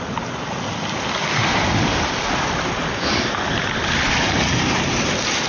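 Black Sea waves washing onto the shore, swelling twice, with wind on the microphone.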